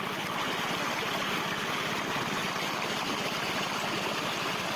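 Water running steadily through a shallow muddy channel, over the even, fast low chug of a small engine-driven pump draining the pond.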